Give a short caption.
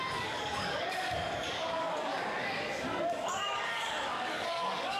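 A basketball bouncing on a hardwood gym floor during live play, under constant voices of players and spectators, echoing in a large gym.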